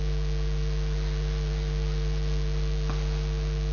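Steady low electrical hum in the recording, a few constant tones with no change in level, with one faint click about three seconds in.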